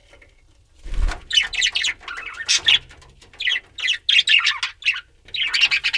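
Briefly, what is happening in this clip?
Budgerigar chatter.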